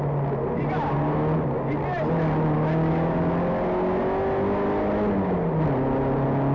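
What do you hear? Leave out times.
Fiat 126p rally car's air-cooled two-cylinder engine running hard under load, heard from inside the cabin.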